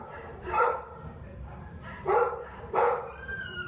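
A dog barking: four short barks, two close together at the start and two more about two seconds later.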